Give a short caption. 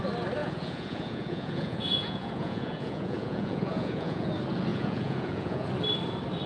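Street noise: vehicle engines running steadily under indistinct voices.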